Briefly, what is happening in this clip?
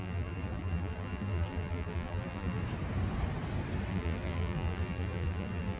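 City street traffic on a wet night.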